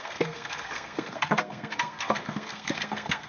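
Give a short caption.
Large fish thrashing in a gathered fishing net in shallow pond water, with irregular splashes and slaps of water.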